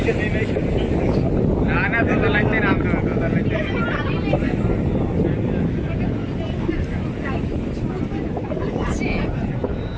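Steady low rumble of a boat under way, engine and wind on the microphone, with people's voices talking over it at times.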